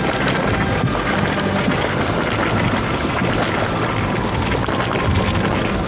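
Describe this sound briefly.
Steady fizzing and crackling of bubbling hot-spring water, dotted with sharp clicks and a few louder pops.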